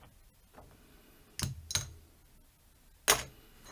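Casino chips clacking together as they are picked up and stacked, three sharp clicks: two close together about one and a half seconds in, and one more a little past three seconds.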